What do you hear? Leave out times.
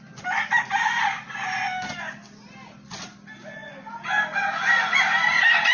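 Roosters crowing, one long crow after another in about four spells, with some clucking between them.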